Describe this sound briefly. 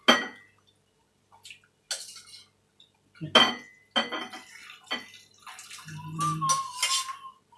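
A metal spoon clinks against a stainless steel saucepan while soup is spooned and poured from it into a bowl. There are several separate clinks.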